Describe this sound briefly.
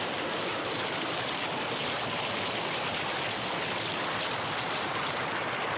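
Rushing water of a mountain stream and small waterfall: a steady, loud, even rush.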